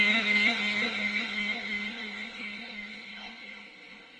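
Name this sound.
recitation echo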